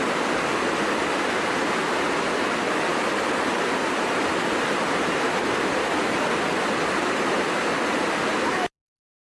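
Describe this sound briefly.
Waterfall.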